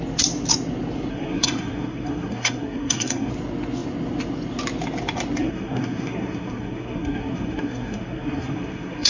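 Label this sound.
bottle cap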